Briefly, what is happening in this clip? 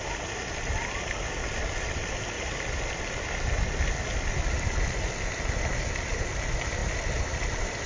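Steady splashing of a pond's spray fountain.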